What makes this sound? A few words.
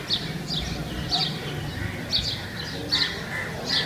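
bird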